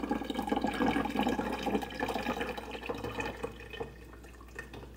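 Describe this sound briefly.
A stream of water poured into the top fill reservoir of a HAVA R01 compact countertop dishwasher, splashing and gurgling into the tank.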